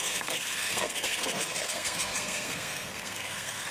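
Battery-powered R/C monster trucks racing flat out on asphalt: electric motors whining over a steady hiss of drivetrain and tyre noise, with a couple of sharp knocks about half a second and a second in.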